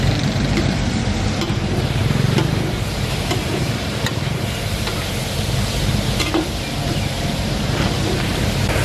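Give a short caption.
Chunks of beef liver sizzling in oil on a large flat tawa griddle, over a low steady rumble.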